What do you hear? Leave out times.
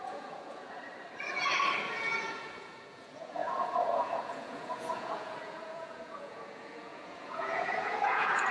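Voices calling out across a sports hall.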